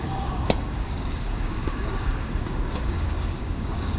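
Tennis ball struck with rackets during a rally: one sharp loud pop about a second in and another about three seconds in, over a steady low rumble.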